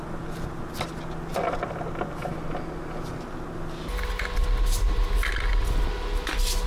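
Scattered light clicks and taps of a cast bronze skateboard truck and wheels being handled on a workbench, over a steady hum. A low rumble comes in about three and a half seconds in.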